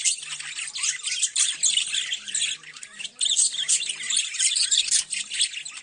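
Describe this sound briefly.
A flock of budgerigars chattering continuously, many birds' rapid chirps and warbles overlapping.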